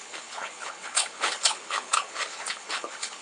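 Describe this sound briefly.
Close-up eating sounds: chewing and lip smacks, with fingers mixing rice and curry on a metal plate, making a steady stream of irregular wet clicks and smacks.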